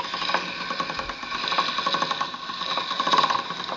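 Hand-cranked chrome pasta machine rolling a sheet of fresh pasta dough through its rollers, its crank and gears giving a fast run of clicks.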